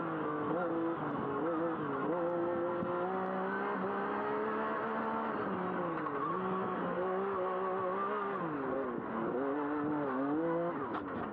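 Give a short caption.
Yamaha YXZ1000R's three-cylinder engine running hard, heard from inside the cab, its pitch repeatedly dipping and climbing again as the revs fall and rise.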